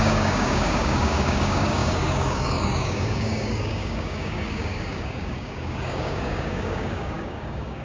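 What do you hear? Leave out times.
City street traffic noise, with a double-decker bus passing close.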